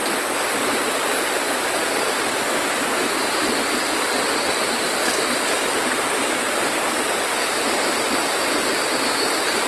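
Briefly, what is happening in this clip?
Steady rushing of flowing river water, an even hiss with no sudden events.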